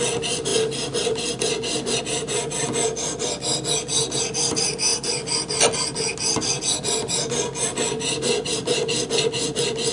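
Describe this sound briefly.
Coarse abrasive of a Work Sharp Professional Precision Adjust knife sharpener rasping back and forth along a clamped knife blade in quick, even strokes.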